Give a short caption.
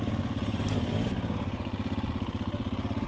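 Single-cylinder four-stroke dirt bike engine, a 2017 KTM 250 EXC-F, running at low trail speed, its revs rising and falling several times.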